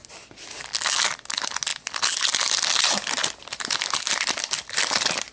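Crinkly plastic wrapper of a football trading card pack rustling loudly as hands tear it open, starting about half a second in.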